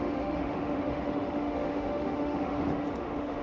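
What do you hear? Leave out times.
PHX Sky Train, a rubber-tyred automated people mover, running at steady speed along its guideway, heard from inside the car: an even running rumble with a constant low hum.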